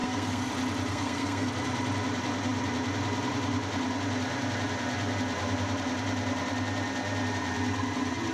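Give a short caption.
Milling machine spindle running while a 3/8-inch end mill cuts a bore into a small tailstock casting: a steady machine whine with a regular low throb.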